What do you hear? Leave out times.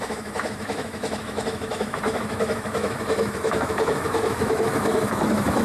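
Narrow-gauge steam train approaching and passing close by, its wheels clicking over the rail joints, with a hiss of steam.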